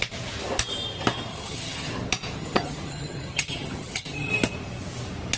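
A heavy butcher's knife chopping goat meat and bone on a wooden chopping block: sharp, irregular knocks, roughly one or two a second.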